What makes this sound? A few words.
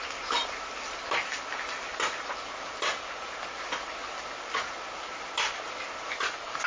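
cat eating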